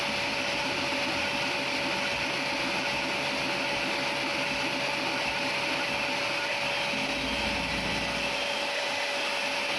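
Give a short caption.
3D printer running a fast print job at 180 mm/s, with two part-cooling fans at full speed giving a steady whir and tone over the whirring of the stepper motors as the print head moves.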